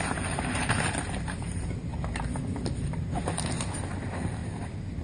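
Paper and thin cardboard packaging rustling and crinkling as it is handled, with irregular light taps and clicks, quieter near the end.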